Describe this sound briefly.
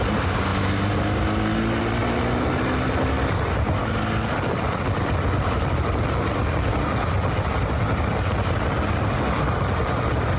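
Motorcycle under way, its engine running steadily beneath a heavy low rumble.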